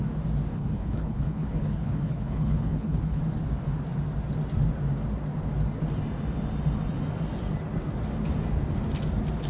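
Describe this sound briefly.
City street traffic: a steady low hum of vehicle engines under a constant noise of road traffic.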